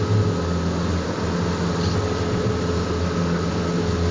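Fishing boat's engine running steadily with the boat underway: a constant low drone with a steady hum above it.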